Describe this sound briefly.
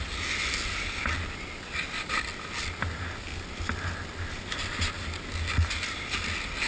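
Skis swishing through soft powder snow in a run of turns, a soft hiss that swells and fades, with scattered dull thumps and knocks.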